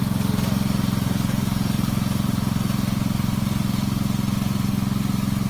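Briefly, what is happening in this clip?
Wheel Horse garden tractor's engine running steadily under load, pulling a single-furrow plough through garden soil.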